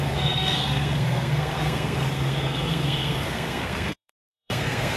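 Busy street traffic with a vehicle engine running close by as a steady hum, and voices in the background. The sound drops out briefly about four seconds in.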